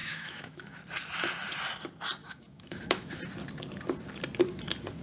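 Close-miked eating of thick cup pudding: soft, wet chewing and mouth sounds, then a few small sharp clicks in the second half as a wooden spoon scoops from the paper cup.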